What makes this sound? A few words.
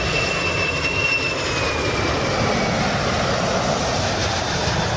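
jet airliner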